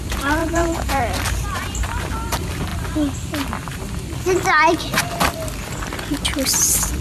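Children's voices calling out in short bursts, with a high-pitched call about four seconds in, over scattered light knocks and scuffs.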